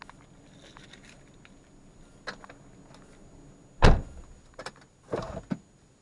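Several knocks and thumps inside a car's cabin over a faint steady hum: one sharp, loud thump about four seconds in, a lighter knock just after, and a pair of duller thumps about a second later.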